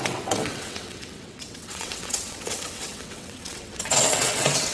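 Small plastic Lego pieces clicking and rattling as they are handled, with a sharp click at the start. A plastic parts bag crinkles about four seconds in.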